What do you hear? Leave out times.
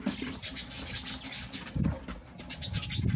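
Rustling and handling noise with scattered small clicks and a couple of dull bumps, as baby Angora rabbits are picked up and set into a clay pot.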